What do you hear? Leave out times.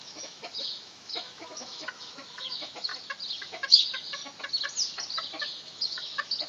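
Chickens clucking faintly, among a steady stream of quick high chirps.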